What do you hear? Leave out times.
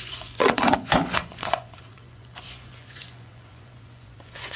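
Slime being worked by hand and peeled out of plastic containers.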